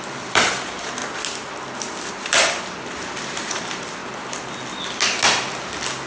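A knife cutting open a cardboard-and-packing-tape parcel: a few sharp crackling snaps and knocks, one about half a second in, one about two and a half seconds in and a quick pair near the end, with small rustles and ticks between.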